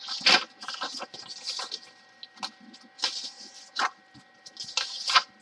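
Sheets of printed paper being handled and flipped over, giving a string of short, sharp rustles.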